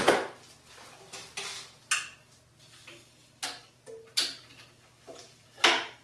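Scattered sharp clicks, taps and knocks of hard objects being handled, about ten in all, over a faint steady low hum. The sharpest knocks come just after the start and about a second before the end. The belt grinder is switched off.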